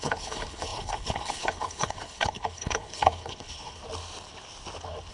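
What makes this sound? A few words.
footsteps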